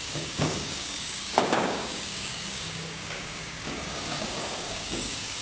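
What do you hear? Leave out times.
Bamboo furniture panel being handled and set down on a tile floor: a few sharp knocks.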